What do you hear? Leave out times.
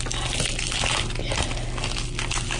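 Plastic poly mailer envelope being crinkled and torn open by hand. A few light taps come first.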